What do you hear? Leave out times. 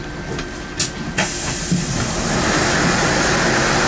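Electric bus's traction motor whine gliding down in pitch as the bus slows into a stop, with a few clicks.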